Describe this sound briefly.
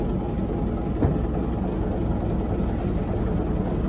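Fowler diesel shunting locomotive's engine running steadily, growing louder as it draws up to a brake van, with a few sharp clanks.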